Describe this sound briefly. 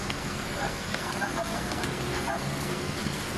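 Road traffic.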